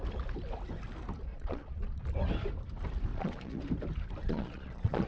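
Wind and water noise on a small boat at sea: a steady low rumble with irregular rustling and knocking over it.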